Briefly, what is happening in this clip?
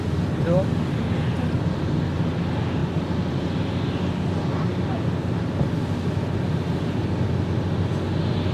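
Steady road and engine noise of a car heard from inside the cabin while driving on a wet, slushy road, an even low rumble with tyre hiss that does not change.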